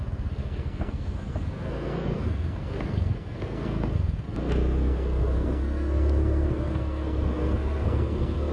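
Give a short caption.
Motor scooter engine pulling away and running steadily while riding, with wind rumbling on the microphone.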